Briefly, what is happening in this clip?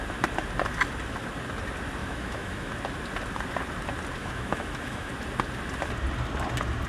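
Rain pattering steadily, with scattered clicks and knocks of camp gear being handled.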